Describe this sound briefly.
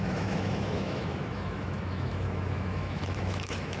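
Frozen corn-on-the-cob pieces being handled and set into a cast iron Dutch oven.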